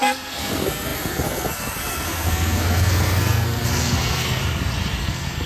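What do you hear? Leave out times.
Fire department aerial ladder truck's diesel engine running as it drives past.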